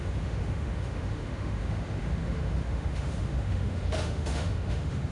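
A cat chewing corn kernels, with two short crunches about halfway through, over a steady low outdoor rumble.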